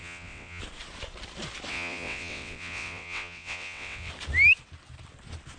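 Footsteps crunching through fresh snow, a person and dogs moving on foot. About four seconds in, a single short, loud, high squeal rises in pitch.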